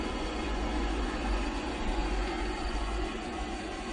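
Pentair MasterTemp 400 gas pool heater running just after lighting: its combustion blower fan and gas burner make a steady low rumble with a hum, the heater firing normally.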